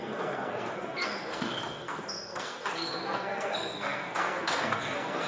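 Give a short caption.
Table tennis balls clicking on tables and bats, many short sharp knocks from rallies at several tables. Under them is a steady hum of voices.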